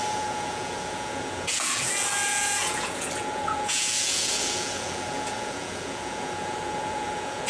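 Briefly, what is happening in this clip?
An M7 railcar toilet flushing, with several short hissing spurts of rinse water. A steady hum from the railcar runs underneath.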